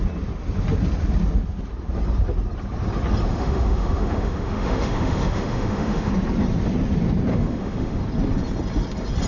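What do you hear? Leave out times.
Cat GH800B longwall coal plow system running: the chain-hauled plow and its face conveyor make a steady heavy mechanical rumble with dense rattling.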